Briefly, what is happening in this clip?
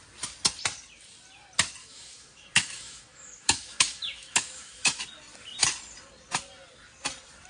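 Metal hoe blades chopping into dirt, breaking up the soil of a garden bed.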